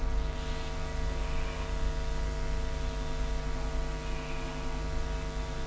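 Steady electrical hum made of several fixed tones over a low rumble, with no other clear event.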